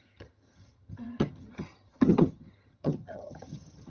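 Packaged merchandise and a hardcover book being handled in a cardboard shipping box: thuds and rustling as items are set down and dug out, with the loudest thud a little over two seconds in and another about a second later.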